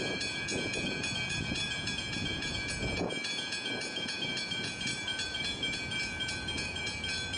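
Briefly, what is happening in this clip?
Railway level crossing with its warning bells ringing steadily while a Melbourne suburban electric train passes with a rumble that swells and fades.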